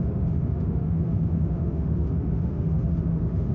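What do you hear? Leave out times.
Steady low rumble of an Airbus A350-900's cabin in flight: engine and airflow noise from its Rolls-Royce Trent XWB engines, heard from an economy seat.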